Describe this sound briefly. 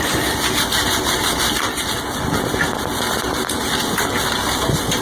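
A hand rubbing soap lather into a wet cat's fur in a bathtub: soft, irregular scrubbing with many small clicks and ticks over a steady faint hiss.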